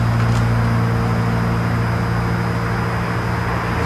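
Hand work under a car's dashboard: a few faint clicks, then a short cluster of sharp knocks near the end, over a steady low hum.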